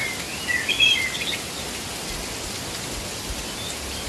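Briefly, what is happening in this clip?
Steady rush of water, as from a waterfall or rain.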